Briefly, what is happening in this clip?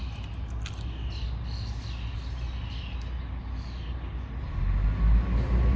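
Small birds chirping.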